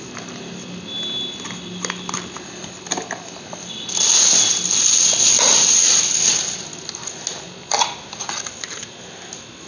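Plastic carry bag and takeaway packaging crinkling loudly for about three seconds, starting some three and a half seconds in, after quieter handling as biryani is tipped from a cardboard box onto a steel plate. A couple of sharp clicks near the end as the lid comes off a plastic raita cup.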